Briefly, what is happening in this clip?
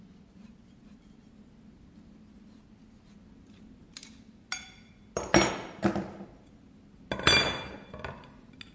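Lengths of 15 mm copper pipe knocking and clinking against each other and a wooden workbench as they are handled and laid down. About eight separate knocks come at uneven intervals, some ringing briefly.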